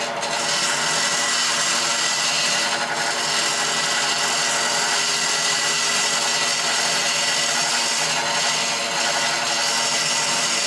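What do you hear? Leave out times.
Wood lathe running, with a hand-held turning tool cutting the spinning wooden spindle: a steady motor hum under the hiss of the tool peeling off shavings.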